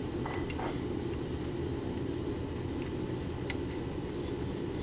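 A few faint, light clicks of small screws and metal parts being handled inside a Delco alternator's end housing as the regulator screws are fitted by hand, over a steady low hum.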